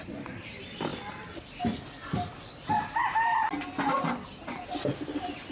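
Domestic chickens calling, with the longest, loudest call about three seconds in, among a few light knocks.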